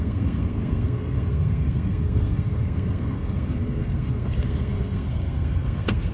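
Steady low rumble. About five and a half seconds in come two sharp clicks, a third of a second apart, as the cab door latch of a towbarless aircraft pushback tractor is worked open.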